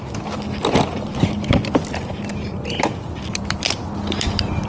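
Sharp clicks and knocks from a hard-shell rolling equipment case being opened and a folded tripod being lifted out and handled: about five separate snaps spread over a few seconds, the loudest about three and nearly four seconds in.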